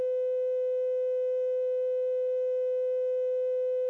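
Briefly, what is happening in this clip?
Loud, steady reference tone from the bars-and-tone leader of a broadcast videotape.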